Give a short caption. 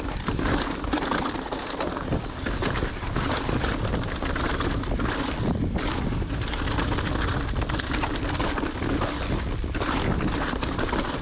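Wind buffeting a mountain biker's action-camera microphone, with the tyres rolling over rocky dirt singletrack and the bike rattling over bumps in frequent short knocks.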